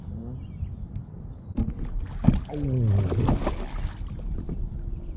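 A hooked largemouth bass thrashing and splashing at the water's surface while being fought on the line. The splashing comes in a burst starting about two seconds in, with a sharp splash near the middle, and dies down after about four seconds.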